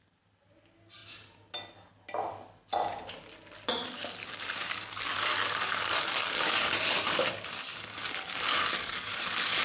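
Thin plastic bag filled with jalebi batter crinkling as it is handled and gathered at the top. A few short rustles come first, then continuous crinkling from about three and a half seconds in.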